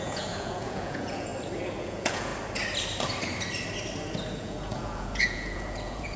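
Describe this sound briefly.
Badminton rackets striking a shuttlecock in rallies: sharp, irregular cracks and shoe thuds on the court, over indistinct voices from the players, all echoing in a large indoor hall.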